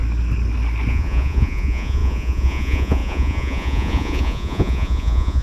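Crocodile growling: a low, steady rumble, a warning display of dominance.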